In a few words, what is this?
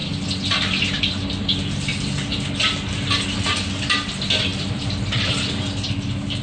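frying egg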